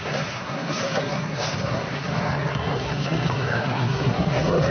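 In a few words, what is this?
engine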